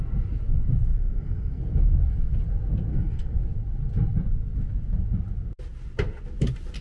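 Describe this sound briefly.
Interior of a JR East double-deck Green Car.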